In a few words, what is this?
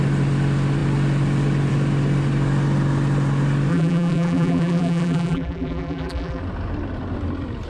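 engine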